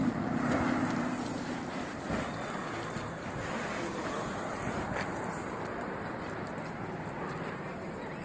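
Steady outdoor noise of street traffic, with wind on the microphone and a few faint clicks.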